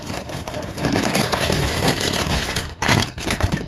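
Thin plastic bag of LEGO pieces crinkling and rustling as it is picked up and handled, with a louder flurry of crinkling about three seconds in.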